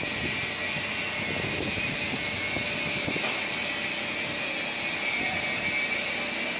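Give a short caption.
Mobile crane's diesel engine running steadily under load as it lifts a steel truss, with a steady high whine and a few light knocks.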